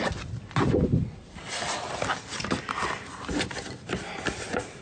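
Cardstock and tape being peeled and handled: faint, irregular rustling and crinkling of paper with a few light clicks.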